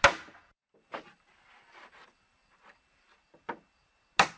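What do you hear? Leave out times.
Hatchet used as a hammer, driving nails into old wooden planks.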